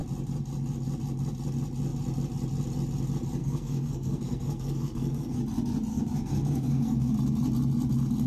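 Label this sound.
truck exhaust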